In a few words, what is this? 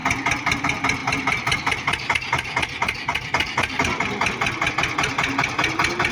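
tractor engine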